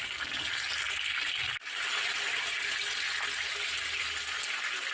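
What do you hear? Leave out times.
Whole fish sizzling and crackling steadily as they shallow-fry in hot oil in a nonstick pan.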